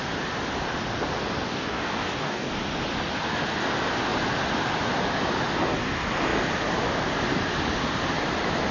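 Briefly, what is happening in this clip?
Ocean surf breaking and washing up a sandy beach, a steady rushing noise with wind buffeting the microphone underneath.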